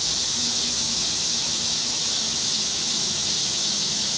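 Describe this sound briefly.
Steady insect chorus: a high-pitched hiss that holds without change, with a faint low hum underneath.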